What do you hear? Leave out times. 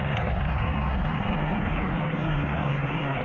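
A helicopter running close by: a rapid low beating from the rotor under a steady engine tone.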